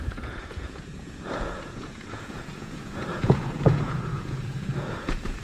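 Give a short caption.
Mountain bike rolling down a rough dirt forest trail.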